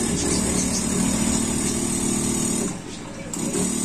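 Boyu ACQ-906 12-volt DC diaphragm air compressor running off a battery: a steady mechanical hum with a hiss of pumped air. It cuts out for about half a second about three seconds in, then runs again. It is somewhat noisier than a Hailea HAP-60 aerator.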